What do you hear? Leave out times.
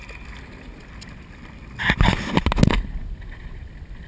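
Paddle strokes of a seated paddler using a SUP paddle as a double-bladed kayak paddle: the blades dip and swish through calm water beside the board in soft, repeating splashes.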